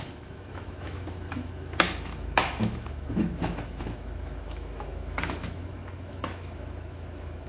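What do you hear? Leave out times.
Irregular sharp plastic clicks and knocks as the bottom cover of an Acer laptop is fitted back on and pressed into place, over a low steady hum.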